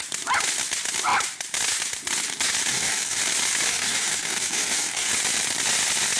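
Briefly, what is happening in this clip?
A dachshund barks a few times.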